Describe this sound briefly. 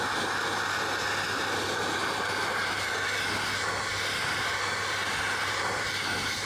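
Vacuum cleaner running with a steady suction hiss as its hose nozzle is drawn through an American Akita's thick shedding coat.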